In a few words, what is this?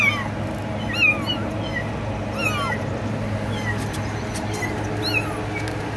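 kitten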